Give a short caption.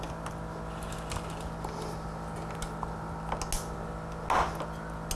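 Aftermarket motorcycle clutch lever and its pivot bearing being pressed into the clutch perch by hand: scattered small clicks and taps of the metal parts.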